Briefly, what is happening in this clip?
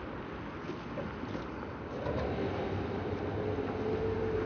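Harbour ambience of wind and water noise with a low rumble.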